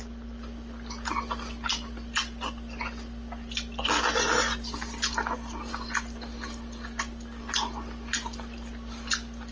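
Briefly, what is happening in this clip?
Close mouth sounds of a man chewing spoonfuls of seonji gukbap (ox-blood soup with rice and bean sprouts): soft, scattered wet clicks.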